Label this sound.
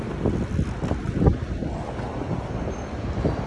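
traffic noise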